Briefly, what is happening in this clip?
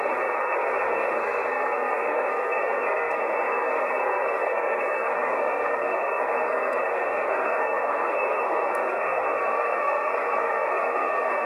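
Shortwave receiver hiss: steady band noise from a Soft66RTL2 software-defined radio in upper-sideband mode on the 20-meter amateur band, with no station on frequency.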